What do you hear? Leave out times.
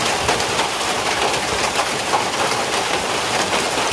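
Steady rain, with drops dripping from the roof edge overhead: an even hiss laced with many small drop hits.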